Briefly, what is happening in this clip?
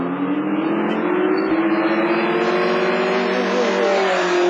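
Honda four-cylinder car engine heard from inside the cabin under hard acceleration: its pitch climbs through each gear and drops at every upshift, several times over.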